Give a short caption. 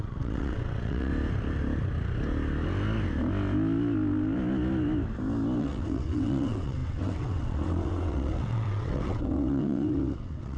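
2017 KTM 350 EXC-F single-cylinder four-stroke dirt bike with an Akrapovic exhaust, ridden hard. The engine revs up and down again and again as the throttle is opened and shut.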